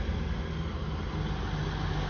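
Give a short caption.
Old vehicles' engines running with a steady low rumble as they drive past.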